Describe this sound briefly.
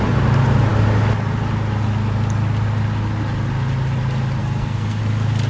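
G-scale model CNR GP7 and F3 B unit diesel locomotives running slowly along garden railway track, a steady low drone with the rolling noise of the wheels on the rails.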